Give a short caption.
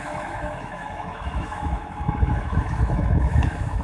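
Massey Ferguson 385 tractor's four-cylinder diesel engine running steadily under load while it pulls a rotavator through flooded mud.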